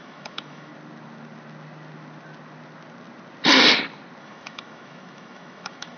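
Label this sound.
sniff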